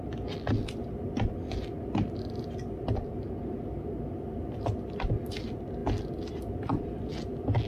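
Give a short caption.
High-heeled slingback sandals clicking on a hardwood floor as the wearer steps in place and walks: about nine sharp heel strikes at uneven spacing.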